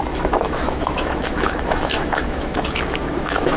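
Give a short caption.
Close-up chewing and biting of a fried samosa: a steady run of crisp crunches and wet mouth clicks, with no pause.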